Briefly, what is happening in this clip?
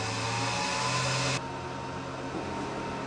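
Diode laser engraver running while it engraves steel.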